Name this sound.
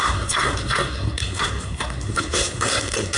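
ice chewing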